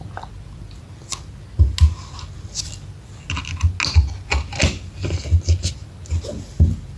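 Thin plastic water bottle being handled: irregular sharp clicks and crinkles of the plastic, the loudest about four seconds in.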